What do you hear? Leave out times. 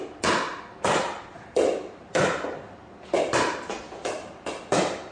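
Pickleball paddle striking a plastic pickleball in rapid repeated volleys.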